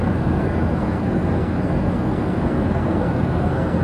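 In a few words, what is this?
vehicle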